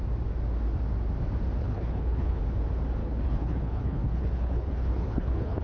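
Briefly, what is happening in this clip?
Wind buffeting the microphone of a camera mounted on a moving car, a steady loud rumble mixed with the car's road noise.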